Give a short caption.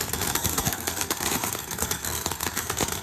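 Ground fountain firework spraying sparks: a dense hiss of rapid crackling pops.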